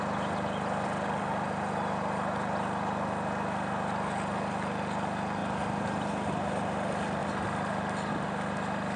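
Steady low machine hum over an even background rumble, unchanging throughout.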